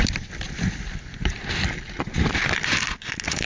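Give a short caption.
Skis sliding and scraping over packed snow in surging rushes of hiss as the skier turns, with wind rumbling on the microphone.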